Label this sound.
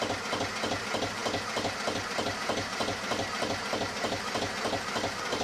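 diesel engine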